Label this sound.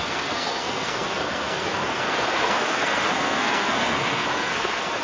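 surf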